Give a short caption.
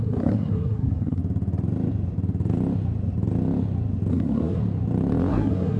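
Vespa scooter's single-cylinder four-stroke engine running through a Prospeed aftermarket exhaust with its dB killer removed, idling with repeated short throttle blips. The note is deep and smooth.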